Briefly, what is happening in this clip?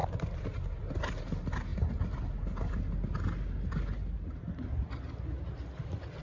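Hoofbeats of a horse cantering on a sand arena surface, a running series of short thuds.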